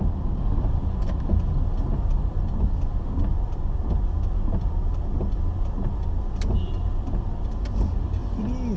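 Car cabin driving noise: a steady low rumble of engine and tyres on a wet road, with a few light clicks.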